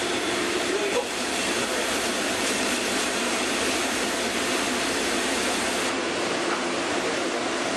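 Steady rushing noise of ventilation air blowing through a small equipment room, with faint voices underneath.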